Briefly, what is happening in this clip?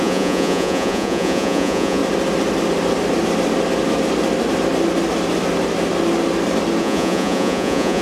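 Honda 1960s Formula One V12 engine running at a steady idle.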